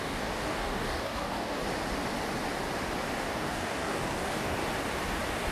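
Steady rushing noise of sea surf breaking on the shore, even throughout with no distinct events.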